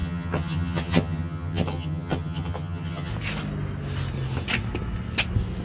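Footsteps clicking irregularly on pavement and a doormat over a steady low mechanical hum.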